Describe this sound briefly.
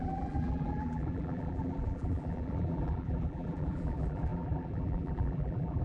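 Rolls-Royce Trent XWB turbofan of an Airbus A350-900 spooling up to takeoff thrust, heard from inside the cabin.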